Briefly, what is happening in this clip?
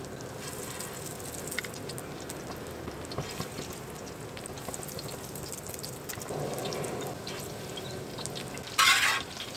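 Oyster pancakes sizzling as they fry on a cast-iron pot-lid griddle.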